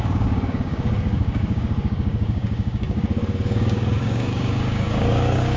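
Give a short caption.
ATV engine running steadily as the quad rides along a dirt trail.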